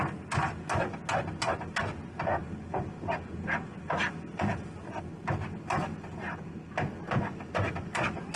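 A utensil scraping and tapping against a nonstick skillet, about two to three strokes a second, as ground beef is stirred and broken up while it browns.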